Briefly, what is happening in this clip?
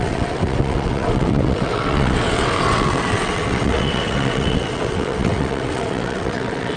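Urban road traffic noise with vehicle horns tooting several times.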